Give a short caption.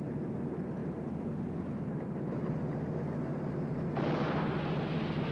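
Steady low engine drone of a wartime landing scene.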